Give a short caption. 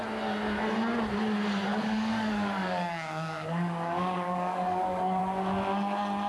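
Rally car engines at full throttle, revving up through the gears as each car passes. The pitch climbs steadily and drops sharply at each gear change or lift for a corner. The sound breaks off abruptly a few times where one car gives way to the next.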